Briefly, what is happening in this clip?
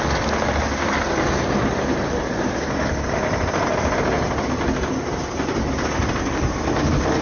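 1915 Bing S 2/6 gauge 1 live-steam model locomotive running on metal track.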